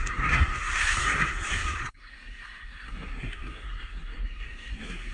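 A boat under way on choppy water: a steady engine drone with a faint whine, water rushing past the hull and wind on the microphone. About two seconds in it cuts off abruptly to much quieter sound of the boat at rest, with water slapping and lapping at the hull and a low wind rumble.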